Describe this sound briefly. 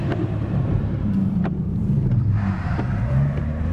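Car engines revving, their pitch climbing, holding at steady revs and dropping again several times, heard from inside a car's cabin.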